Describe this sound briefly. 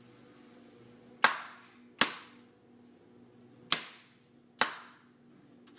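Meat cleaver chopping through cantaloupe flesh into a wooden cutting board: six sharp chops at uneven intervals, each dying away quickly.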